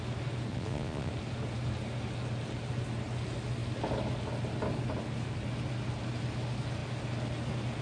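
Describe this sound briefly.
Sliced mushrooms and onions sizzling steadily as they fry in a pan, their water already cooked off, with cauliflower florets added.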